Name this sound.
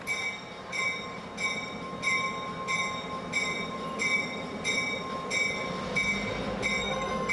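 freight train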